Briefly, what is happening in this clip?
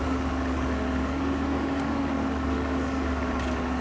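Hyundai Robex 1300W wheeled excavator's diesel engine running steadily under hydraulic load while it digs and swings sand.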